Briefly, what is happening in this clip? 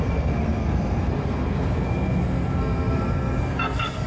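Valley Metro light rail train pulling away along a city street.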